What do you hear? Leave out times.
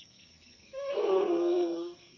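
Outdoor waterhole ambience: birds chirping throughout over a steady high-pitched drone.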